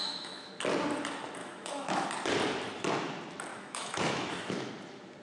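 Celluloid-style table tennis ball struck back and forth in a fast rally: sharp hits on bat and table, about one a second, each ringing out with a long echo in a large hall.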